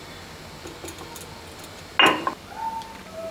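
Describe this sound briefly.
Stone roller of a sil noda rocked and rubbed against its stone slab, grinding spices into a wet paste.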